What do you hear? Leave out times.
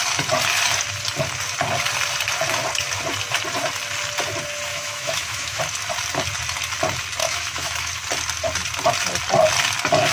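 Eggs frying in oil in a nonstick wok, sizzling, while a wooden spatula scrapes and taps against the pan, breaking them into scrambled pieces.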